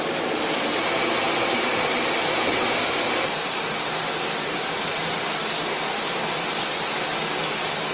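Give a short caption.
Shower turned on at a chrome mixer valve, the water spray hissing steadily.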